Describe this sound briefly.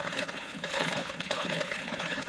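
Thick power cable being pulled out of a Numatic Henry Hound vacuum cleaner: the cord slides out through the cable outlet as the reel inside turns, a steady mechanical rubbing and rattling sound.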